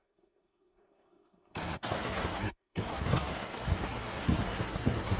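Heavy downpour with gusting wind buffeting the microphone, a loud even rush with irregular low thumps. It starts abruptly about two seconds in after a quiet start, and cuts out briefly near the three-second mark.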